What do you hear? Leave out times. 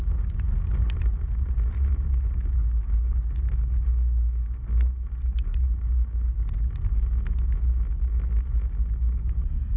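Polaris RZR side-by-side driving along a dirt trail: a steady engine drone over a heavy low rumble, its pitch shifting slightly as the throttle changes.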